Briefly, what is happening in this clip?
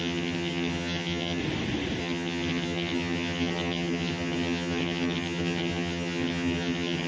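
Steady rushing roar of a swollen, fast-flowing river.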